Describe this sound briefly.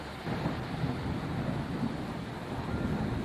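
A large fire burning with a steady roar and crackle.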